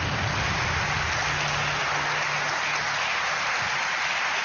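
Studio audience applauding steadily, greeting a correct answer on a quiz show.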